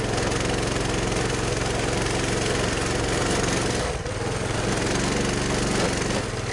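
Coleman CT200U mini bike's 196cc single-cylinder four-stroke engine running steadily at full throttle while climbing a muddy, snowy trail, with two brief dips in the engine note in the second half.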